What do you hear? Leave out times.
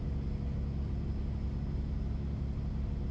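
Semi truck engine and road noise heard from inside the cab while cruising on the highway: a steady low drone.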